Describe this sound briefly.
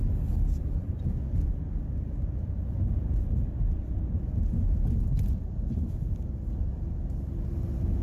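Car engine and tyre noise while driving at low speed, a steady low rumble.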